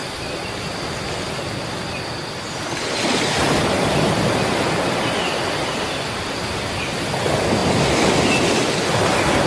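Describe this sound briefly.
Ocean surf on a sandy beach: a steady wash of waves and foam, swelling several times as breakers crash onto the shore.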